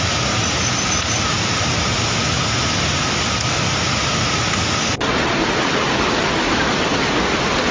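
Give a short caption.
Fast-flowing floodwater torrent rushing.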